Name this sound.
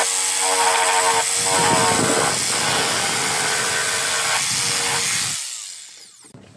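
jigsaw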